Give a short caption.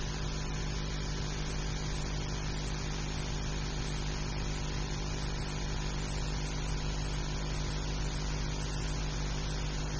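Blank soundtrack of a silent archive film: a steady hiss with a low hum and no recorded sound, unchanged across the picture cuts.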